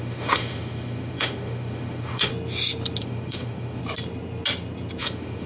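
Knife blade pressing down through croissant dough and tapping the stone countertop with each cut: about nine short, sharp clicks, roughly one every half-second to second.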